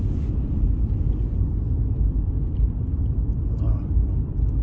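Car cabin noise while driving on a wet road: a steady low rumble of tyres and engine.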